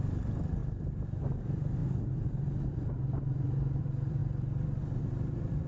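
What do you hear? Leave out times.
Motorcycle engine running at a steady, even pitch while riding, with constant road noise.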